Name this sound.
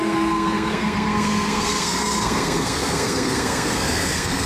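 freight train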